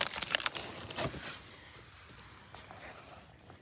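A few short scrapes and knocks on rock and gravel in the first second and a half.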